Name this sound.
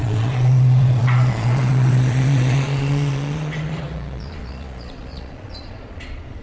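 truck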